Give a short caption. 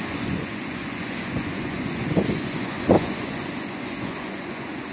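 Rough sea in strong wind: a steady rush of waves breaking and foaming around boulders on the shore, with wind buffeting the microphone.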